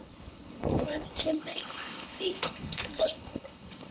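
A single heavy thump just under a second in, the loudest sound, followed by a few light clicks and taps, with quiet children's voices and a short "oh".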